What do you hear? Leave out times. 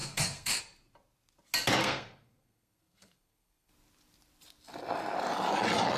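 A hammer strikes a steel punch set against the bolt in the hub of a rusty cast-iron pulley, driving the bolt out.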